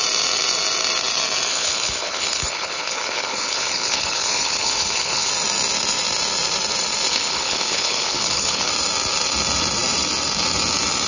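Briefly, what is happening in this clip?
Welding arc of an automatic longitudinal seam welder burning steadily along a sheet-metal seam: a continuous sizzling hiss.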